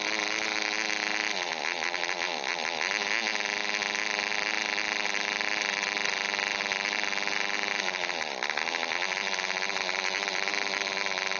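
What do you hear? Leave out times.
PAW 1.5cc model aero diesel engine, muffler removed, running steadily at high speed on a test stand.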